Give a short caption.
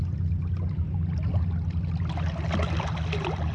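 Water splashing and sloshing as a large hooked conger eel thrashes at the surface, over a steady low rumble.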